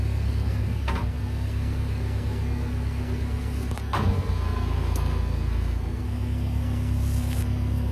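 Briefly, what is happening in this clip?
Narrowboat diesel engine running steadily with a low hum.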